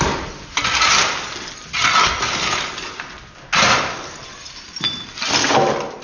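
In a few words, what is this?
construction work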